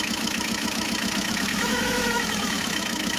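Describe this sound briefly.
Engine running steadily in several spliced stretches.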